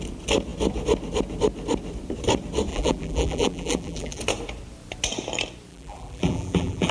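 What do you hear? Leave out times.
Handsaw cutting off the protruding wood shingle shims at the foot of a door jamb.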